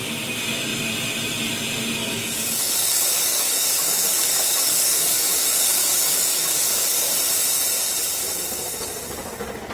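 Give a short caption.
Narrow-gauge steam locomotive.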